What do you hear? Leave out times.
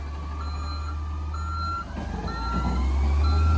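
A CNG McNeilus Autoreach side-loading garbage truck running, its reversing alarm beeping repeatedly over a whine that rises and falls.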